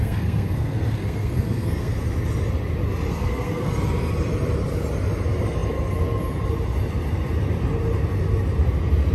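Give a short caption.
Double-stack intermodal freight train rolling past: a steady heavy rumble of wheels on the rails, with thin, steady wheel squeal from the tight curve running through it.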